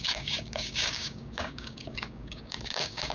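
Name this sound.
card pack wrapper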